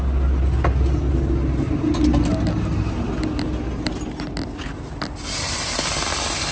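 Hot steel cleaver blade, cut from a tractor disc plough, lowered into a water trough and hissing as it is quenched, from about five and a half seconds in. Before that come a low hum and a few sharp clicks as the blade is handled with tongs.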